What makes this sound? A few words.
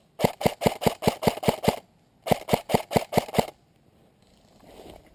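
airsoft gun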